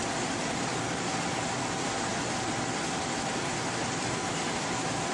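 Steady hiss of running machinery and ventilation, with a faint steady whine above it.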